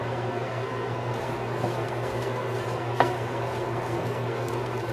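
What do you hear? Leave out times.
Vegetables, rice and lentils stir-frying in a nonstick pan: a steady sizzle over a low hum, with a few sharp ticks of the wooden spatula against the pan.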